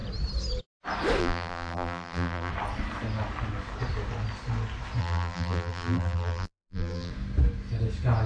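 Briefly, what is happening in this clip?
Small birds chirping and singing over a steady low rumble.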